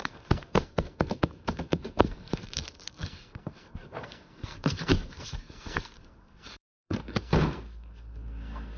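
Rapid knocks and thunks of boxes being handled and unpacked. The sound cuts out for a moment about six and a half seconds in, and a steady low hum follows under a few more knocks.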